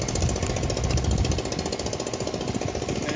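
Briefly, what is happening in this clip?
A small engine running steadily, with a fast even pulse. A few sharp clicks and low knocks sit on top of it.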